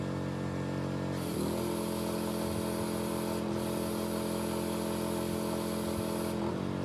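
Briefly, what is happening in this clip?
Pressure washer running steadily, its engine note constant under the hiss of the wand's spray. The spray cuts out and starts again several times as the trigger is released and pulled.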